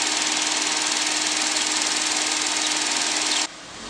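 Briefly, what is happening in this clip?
2015 Ford Fiesta engine running steadily on fresh oil.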